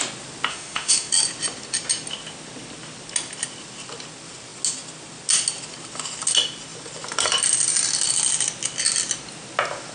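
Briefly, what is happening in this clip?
Small homemade wooden vise being handled and adjusted: a series of sharp wooden clicks and knocks.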